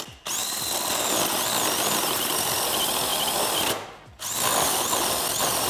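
Cordless drill on its lowest speed spinning a Metex PipeChamf chamfering cutter against the end of a 110 mm plastic soil pipe, shaving a chamfer onto it. It gives a steady whirring with a whine that wavers up and down, stops briefly about three and a half seconds in, then runs again.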